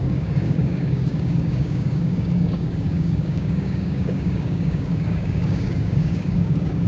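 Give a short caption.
Several motorboats' engines droning steadily as they pass across open water, with wind buffeting the microphone.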